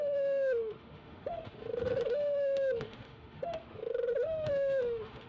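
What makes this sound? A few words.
dove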